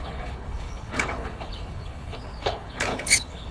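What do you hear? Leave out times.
Birds chirping in short high calls over a low steady rural background rumble, with several short sharp clicks.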